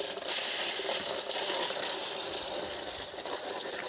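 Garden hose spray hitting the underside of an awning as mud nest material is washed off: a steady hissing spatter with a few scattered clicks.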